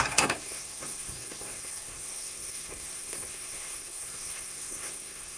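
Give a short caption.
Silicone spatula stirring and scraping butter and toasted flour around an aluminium pot over steady sizzling, as the butter cooks into a roux for béchamel.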